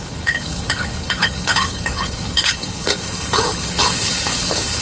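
Metal spatula scraping and clicking against a metal wok while chopped shallots, garlic and fresh red chillies fry in hot oil. The clicks come irregularly over a frying sizzle that grows louder about four seconds in.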